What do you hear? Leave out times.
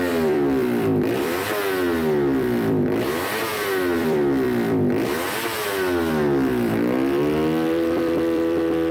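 Racing motorcycle engine revved again and again through an aftermarket racing exhaust.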